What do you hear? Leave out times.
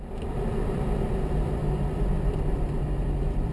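Car driving, heard from a camera mounted on its bonnet: a steady engine hum with low road and wind rumble. It fades gradually as the car slows and comes to a stop.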